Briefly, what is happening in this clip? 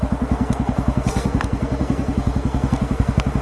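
Honda CRF 250F dirt bike's single-cylinder four-stroke engine running at low revs with rapid, even firing pulses.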